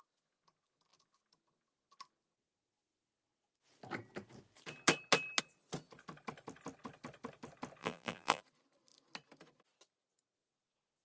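Land Rover Discovery CV joint being tapped onto its splined driveshaft: a rapid, even run of knocks, about six a second, starting about three and a half seconds in and lasting about five seconds. A few of the strikes are louder, with a short metallic ring.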